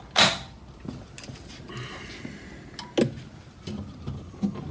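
One sharp metallic clack about half a second in, then a few lighter clicks around three seconds in and near the end. These come from the Chester Cub 630 metal lathe's chuck guard being lowered and its controls being set before the cut.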